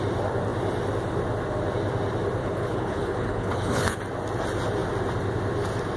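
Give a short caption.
Tow truck engine running steadily with a constant low hum, muffled through a phone carried in a shirt pocket.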